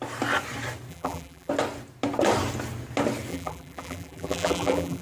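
Wooden spatula stirring and scraping through cooked rice in a large pot, in irregular strokes roughly a second apart, as the boiled rice is mixed into the vegetables for fried rice. A faint steady low hum runs underneath.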